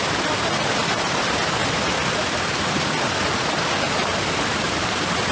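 Water rushing steadily over a low weir, a loud, even noise with no breaks.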